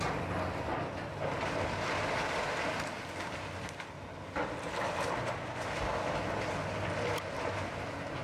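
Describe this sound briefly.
Komatsu hydraulic excavator's diesel engine running steadily while it demolishes a brick building, with crunching and crashing of brick and debris and several sharp knocks.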